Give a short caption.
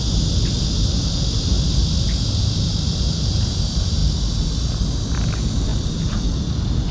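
Steady chorus of insects, an unbroken high-pitched buzz, over a low rumble.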